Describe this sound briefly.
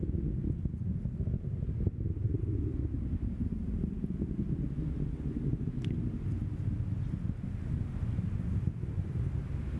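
Deep, steady rumble of a Falcon 9 rocket's nine Merlin first-stage engines heard from the ground as it climbs away, mixed with wind noise on the microphone.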